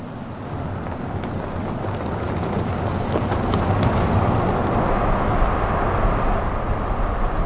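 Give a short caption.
Rivian R1T electric pickup towing a travel trailer: tyres rolling over dirt and gravel with no engine note.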